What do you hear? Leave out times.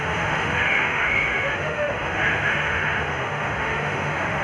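Crowd hubbub at a busy fair: many voices talking at once, with no single voice standing out, over a steady low engine-like hum.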